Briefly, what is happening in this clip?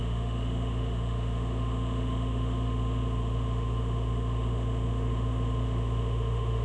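Steady hum made of several unchanging tones over a low rush.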